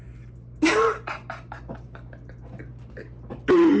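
A person making non-word mouth noises over a steady low hum: a loud burst of voice just under a second in, then a quick run of short clicks and pops, about five a second, then a loud held vocal tone near the end.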